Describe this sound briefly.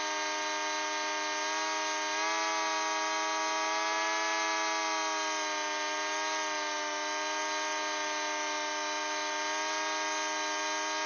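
Paramotor engine and propeller running under power in flight, a steady loud drone whose pitch drifts slightly up and down.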